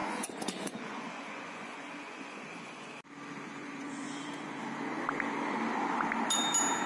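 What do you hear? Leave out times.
Road traffic passing, swelling and fading, with scattered small clicks and knocks from handling the vending machine's locker door and egg tray.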